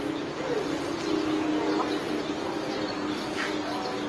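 Birds calling faintly a few times over a steady low hum.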